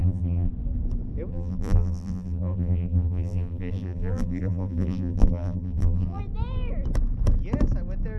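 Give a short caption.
Wind rumbling over the microphone of a camera carried aloft under a parasail, with a steady low hum beneath it and voices talking faintly.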